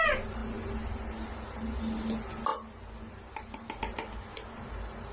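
A flat-faced kitten meows once, a drawn-out call of about one second. About two seconds in there is a single sharp click, followed by a few faint ticks.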